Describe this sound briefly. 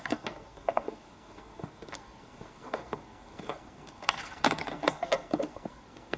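Plastic food-storage container being handled.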